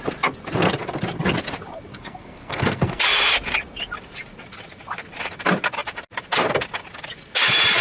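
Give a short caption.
Angle grinder cutting the rusted steel of a 1957 VW Beetle's rear wheel arch.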